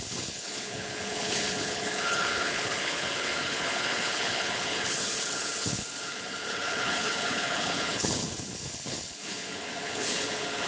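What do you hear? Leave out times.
Tube mill machinery running: a continuous loud mechanical din carrying a few steady tones.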